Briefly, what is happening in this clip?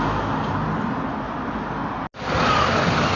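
Road traffic: a passing vehicle's engine hum swells and fades over road noise.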